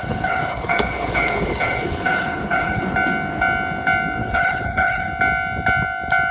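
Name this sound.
crossing bell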